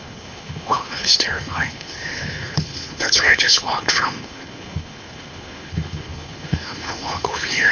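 A person whispering, in two short hissy stretches about one and three and a half seconds in.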